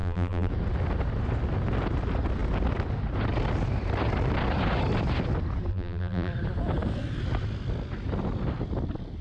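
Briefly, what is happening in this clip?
A Yamaha scooter riding along.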